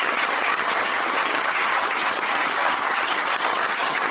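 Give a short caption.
Audience applauding.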